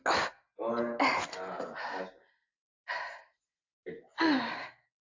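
A person's effortful breathing and voice while exercising: about four sharp, breathy exhales and short strained vocal sounds, one longer strained sound about a second in, with brief pauses between.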